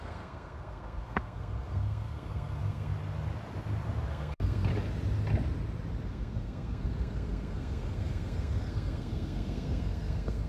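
Outdoor urban street noise: a steady low rumble of traffic and air, with a brief cut-out about four seconds in.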